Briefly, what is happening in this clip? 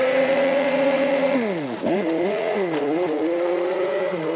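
Small crawler bulldozer's engine running under load as it pushes dirt, its pitch sagging and recovering again and again.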